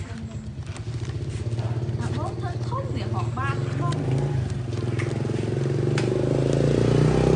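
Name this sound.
engine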